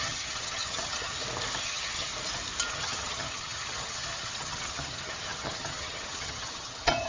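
Chopped onion and tomato sizzling in hot oil in a pot while being stirred with a spatula, a steady frying hiss as the masala is sautéed. A few sharp knocks near the end.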